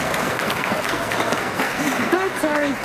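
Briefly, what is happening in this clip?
Audience applauding steadily, with a few voices heard over the clapping.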